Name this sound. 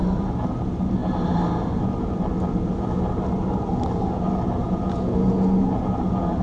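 drone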